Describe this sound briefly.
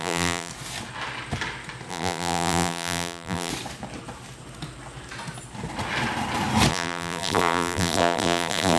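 Cardboard shipping box being torn open by hand.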